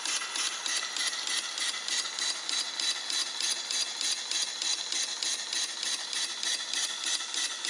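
Homemade double-acting square steam engine running on live steam at a fast, even beat, exhaust steam puffing out with each stroke amid the clatter of its rods and valve gear.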